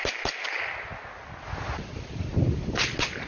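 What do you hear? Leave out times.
Ruger 10/22 semi-automatic .22 LR rifle in an AR-15-style chassis being fired in quick strings of sharp shots.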